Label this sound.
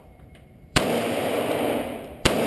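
pistol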